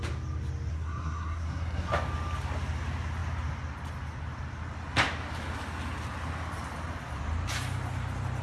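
Street traffic dominated by a heavy vehicle's engine running steadily at low pitch, with a few sharp knocks, the loudest about four and a half seconds in.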